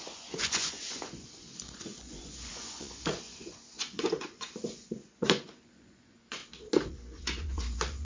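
Scattered soft knocks and scrapes from a cardboard popcorn bucket and a kitten's paws on a parquet floor as the kitten pushes at the box, with a low rumble in the last couple of seconds.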